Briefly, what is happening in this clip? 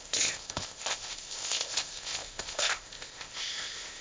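Clear plastic shrink-wrap being torn and peeled off a cardboard trading-card hobby box, crinkling in irregular crackles.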